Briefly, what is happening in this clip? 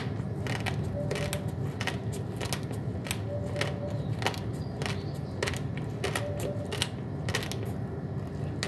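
Raw, uncooked long-grain basmati rice being chewed close to the microphone.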